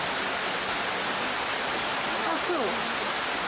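Steady, even hiss, with a brief spoken exclamation about two and a half seconds in.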